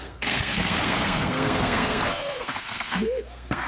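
A lithium-ion battery struck with a hammer vents violently. A sudden loud hiss of escaping gas starts about half a second in, holds for about two seconds, then fades.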